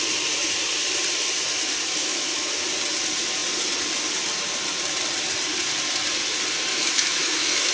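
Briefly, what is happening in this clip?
N-gauge TOMIX model of a Rinkai Line 70-000 series train running on model track: a steady hiss of wheels and motor.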